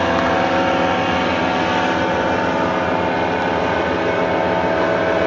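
Powered paraglider's engine and propeller droning steadily overhead. Its pitch eases down slightly near the end.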